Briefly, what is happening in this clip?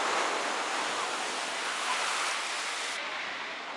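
Small waves washing up on a sandy shore.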